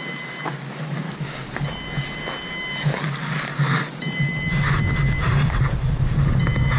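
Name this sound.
drone beeper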